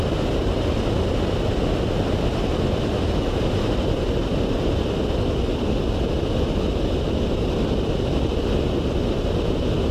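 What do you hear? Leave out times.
A Volkswagen Polo 9N3 driving at a moderate pace, heard through a camera mounted outside on the car. It is a steady rush of wind on the microphone over road and engine noise, with a faint, steady high whine above it.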